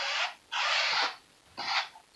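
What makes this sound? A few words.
paintbrush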